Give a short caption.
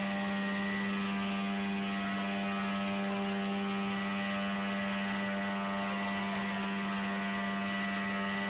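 Small engine running loud and steady at a constant high speed, its pitch unchanging.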